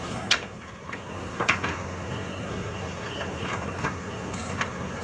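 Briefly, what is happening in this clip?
Bamboo poles knocking and clacking together, with the rustle of a mosquito net being pulled down, over a steady background hiss and low hum. The sharp knocks come irregularly.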